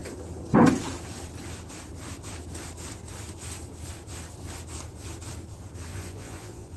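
A pad rubbed by hand back and forth on the oxidized fiberglass gelcoat of a sailboat hull, making quick, even scrubbing strokes of about three or four a second. A single sharp knock comes just under a second in.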